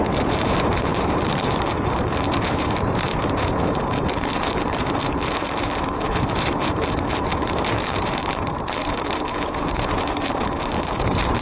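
Steady rush of wind over the microphone while cycling, with road noise underneath. A single sharp knock near the end.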